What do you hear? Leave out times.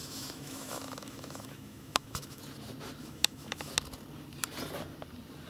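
Close handling noises: cloth rustling in short spells.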